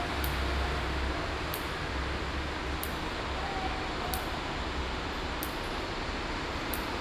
essen, rathaus galerie, click wall
A clicking wall at the ground floor entrance of the gallery, that is underneath the bridge construction.
Projekt - Klangpromenade Essen - topographic field recordings and social ambiences